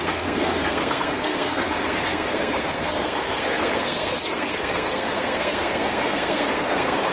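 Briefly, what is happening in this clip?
Union Pacific freight train's covered grain hopper cars rolling past, a steady noise of steel wheels running on the rails.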